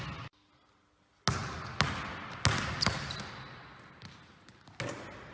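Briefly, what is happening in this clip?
A basketball being dribbled hard and fast on a sports-hall floor, each bounce echoing in the large gym. Now and then there is a brief high squeak of sneakers on the court.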